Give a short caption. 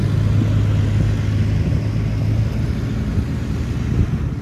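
Diesel engine of heavy construction machinery running at a building site.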